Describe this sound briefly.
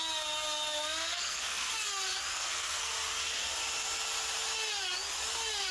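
Electric die grinder with a carving burr cutting into wood.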